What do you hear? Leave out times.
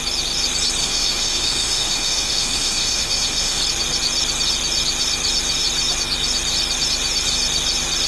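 Steady chorus of night insects, a dense high trilling that runs on without a break.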